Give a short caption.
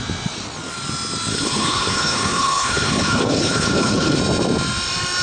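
Small electric GAUI Hurricane 200 RC helicopter flying. Its motor and rotor give a steady high whine that wavers up and down in pitch as the throttle changes, with uneven low rushing noise over it through most of the flight.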